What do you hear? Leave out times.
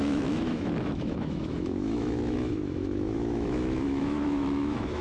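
KTM 500 EXC dirt bike's single-cylinder four-stroke engine running hard at race speed, its pitch rising and falling as the throttle is worked.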